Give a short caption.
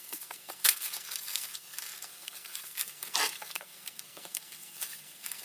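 Van paintwork being hand-washed with a soapy wash mitt from a bucket: irregular rubbing, scrubbing and patter sounds as mould is worked off the panels.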